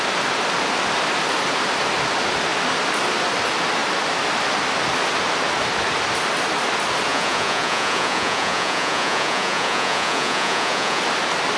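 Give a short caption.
A steady, even rushing noise with no tones in it, holding one level throughout.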